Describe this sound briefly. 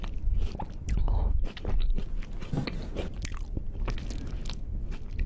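Green grapes bitten and chewed close up to a pair of microphones.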